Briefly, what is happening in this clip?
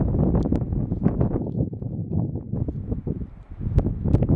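Wind buffeting the microphone in gusts, a low rumbling noise that rises and falls, with scattered sharp clicks.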